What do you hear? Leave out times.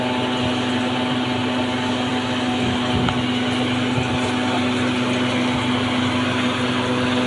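A motor running with a steady hum of several constant tones, over an even rushing noise.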